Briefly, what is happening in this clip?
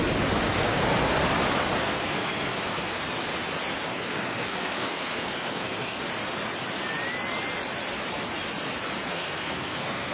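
Steady roar of rushing water and spray, like torrential rain, from a nuclear test under the sea throwing up its column of water.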